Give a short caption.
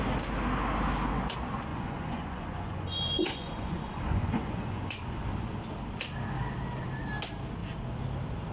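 Machete chopping into moringa branches.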